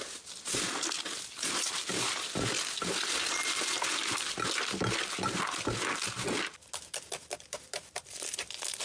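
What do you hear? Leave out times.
Hands squishing and kneading slime, giving a dense run of crackling clicks and pops as air pockets burst.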